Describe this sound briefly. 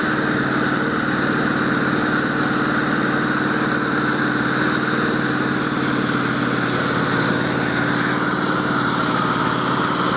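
M3A1 Stuart light tank's engine running under load with its tracks rolling as it drives over a field.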